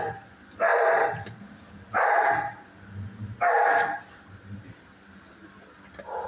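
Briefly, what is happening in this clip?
Dogs barking in a shelter kennel block.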